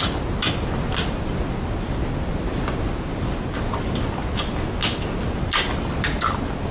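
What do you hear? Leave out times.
Mouth sounds of eating sauced chicken wings.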